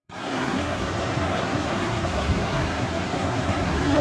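A moment of silence, then a steady rushing hiss with a low hum beneath it, starting abruptly a fraction of a second in and holding even throughout.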